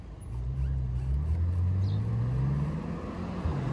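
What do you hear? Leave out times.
Ride noise on an electric motorcycle in city traffic: a low rumble of road and traffic.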